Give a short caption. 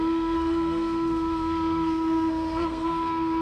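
Steam whistle of an 1899 Heisler geared steam locomotive, blowing one steady note.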